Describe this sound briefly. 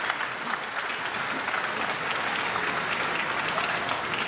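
Audience applauding after a speech.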